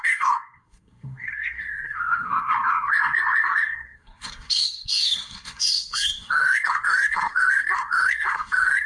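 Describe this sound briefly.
White-rumped shama (murai batu) of the Kalimantan type singing nonstop, phrase after phrase with only short pauses. Clear rising and falling whistles alternate with fast runs of repeated rattling notes.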